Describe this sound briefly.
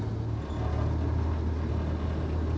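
Dodge M37 truck's engine running with a steady low drone as the truck is driven slowly through a tight turn.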